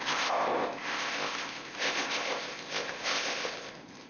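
Thin plastic bag crinkling and rustling as fresh herb sprigs are pulled out of it and dropped into a plastic salad spinner basket.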